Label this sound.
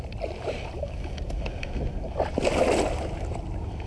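fish splashing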